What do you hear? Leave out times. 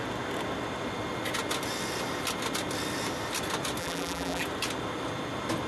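Steady hiss and hum of the Space Shuttle Columbia's crew cabin, with a few thin steady whine tones.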